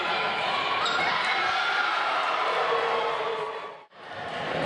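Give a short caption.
Volleyball match audio in a gymnasium: the ball is struck during rallies, and players and spectators shout and call over it, with a hall echo.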